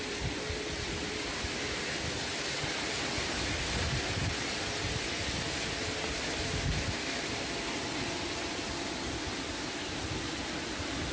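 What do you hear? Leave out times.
Steady outdoor background noise, with a faint wavering hum and low rumbles of wind on the microphone now and then.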